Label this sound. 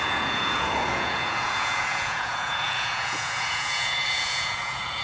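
jet engine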